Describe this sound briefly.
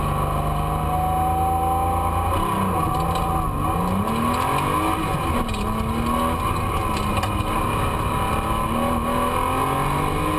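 Porsche 911's flat-six engine heard from inside the race car's cabin, revving hard through the gears at racing speed, its pitch climbing and dropping again and again with each shift and corner.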